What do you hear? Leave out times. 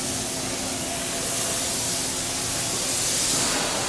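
Steady hissing ambient noise that swells and fades, over a faint low hum.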